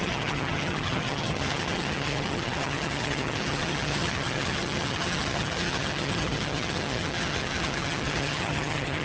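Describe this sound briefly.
Sodi racing kart's engine running hard at speed, heard onboard under heavy wind buffeting on the microphone. Steady and loud throughout.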